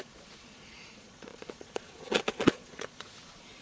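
Hands handling objects: scattered light clicks and rustles, with a cluster of louder sharp clicks a little past two seconds in.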